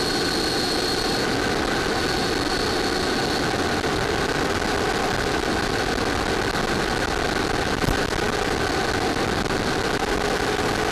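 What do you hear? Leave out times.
RC model airplane in flight, heard through its onboard camera: a steady rush of air and motor noise with a whine that wanders in pitch.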